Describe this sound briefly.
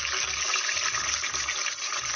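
Blended shallot, garlic and ginger paste poured into hot oil in a metal pot, sizzling with a steady, dense hiss as the wet paste fries.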